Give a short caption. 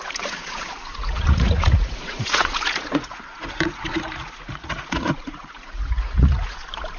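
Shallow river water sloshing and splashing as someone wades and gropes by hand along the bottom, with a few sharper splashes.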